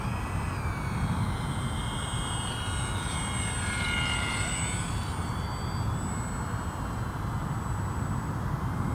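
Brushless electric motor and propeller of a small E-flite UMX Turbo Timber Evo RC plane on a 3S battery, a high whine as it takes off and flies past. The whine grows louder and shifts in pitch as the plane passes about halfway through, then fades, over a low rumble of wind on the microphone.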